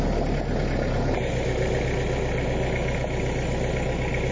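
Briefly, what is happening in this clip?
Tractor engine running steadily across several spliced shots.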